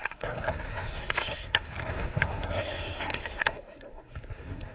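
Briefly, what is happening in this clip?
Scuba diver breathing through a regulator, heard through an underwater camera housing.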